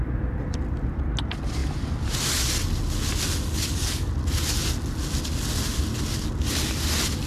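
Plastic bags rustling and crinkling as they are handled, in irregular bursts from about two seconds in, after a couple of light clicks, over a steady low rumble.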